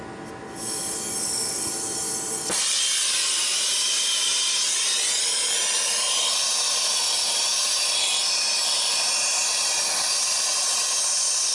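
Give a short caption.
Brazing torch flame hissing steadily as copper refrigerant line joints at a compressor are brazed.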